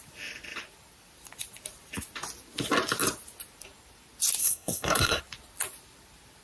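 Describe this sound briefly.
Double-sided foam tape being pulled off its roll and cut with scissors: a few short, scratchy rasps.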